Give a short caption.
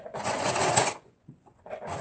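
Domestic sewing machine stitching fabric in four short runs with pauses between: a steady whir with rapid, even needle clicks.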